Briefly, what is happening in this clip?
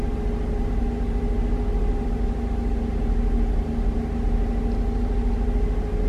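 Chevy Traverse V6 engine, heard from inside the cabin, held at a steady 1500 RPM while cylinder 4 misfires repeatedly, which the owner puts down to a worn spark plug.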